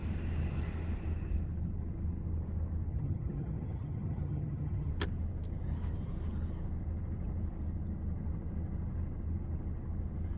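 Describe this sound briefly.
Boat motor running steadily with a low rumble.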